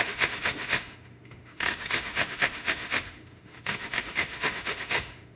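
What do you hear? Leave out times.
An apple being grated on the largest holes of a metal box grater: rasping strokes in four quick runs with short pauses between them.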